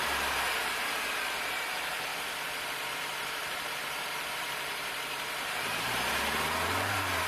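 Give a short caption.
1995 Mercedes-Benz E200's four-cylinder petrol engine idling and being revved.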